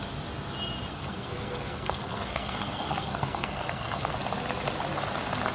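Hot oil bubbling and sizzling around a badusha dough disc as it deep-fries, a steady hiss full of fine crackles that grow denser about two seconds in.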